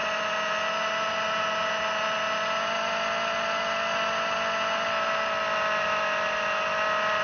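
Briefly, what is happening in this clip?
FPV quadcopter's electric motors and propellers whining steadily as it flies, with small shifts in pitch.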